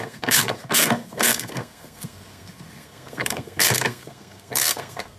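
Hand ratchet wrench being worked in short strokes to drive a bolt on a pit bike: a burst of clicking about twice a second, a pause of about two seconds, then three more strokes.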